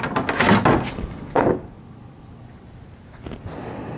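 Handling noises on a tabletop: a run of light clicks and knocks, then a single sharper thump about one and a half seconds in.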